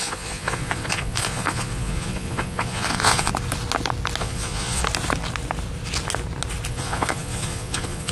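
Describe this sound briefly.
Thin clear plastic sheeting around carpet rolls crinkling in a hand: scattered sharp crackles and ticks, irregular throughout, over a low steady hum.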